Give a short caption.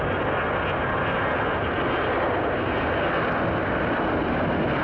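Airbus A340-300's four CFM56-5C turbofan engines at takeoff thrust during the takeoff roll.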